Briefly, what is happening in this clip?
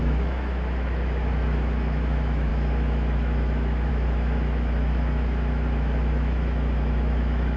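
Lincoln Electric Eagle 10000 Plus engine-driven welder/generator starting up.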